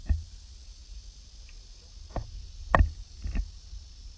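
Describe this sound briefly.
A skin-on-frame canoe under way: a few scattered knocks and taps on the wooden frame and hull.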